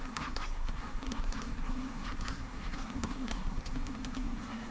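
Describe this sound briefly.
Stylus tapping and scratching on a tablet screen while handwriting, heard as a run of faint irregular clicks over a steady low hum.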